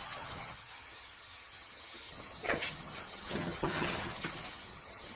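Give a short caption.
Steady high-pitched insect chorus shrilling in the background.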